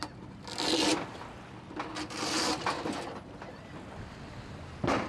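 Camping gear being handled: knocks and bursts of scraping and rustling as a chest is moved, then a sharp knock near the end as a camp stove is set down on a plastic folding table.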